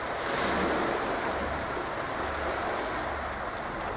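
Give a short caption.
Small sea waves washing steadily onto a stony beach, with some wind on the microphone.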